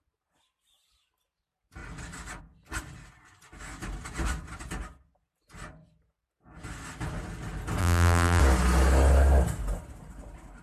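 A 200cc rickshaw engine fitted in a Suzuki FX car being started. It is cranked in a few short bursts, catches about seven seconds in, runs loudest for a couple of seconds, then settles to a steady idle.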